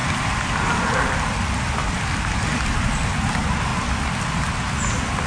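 Steady rain falling in a forest, with scattered drops ticking over a low, even rumble.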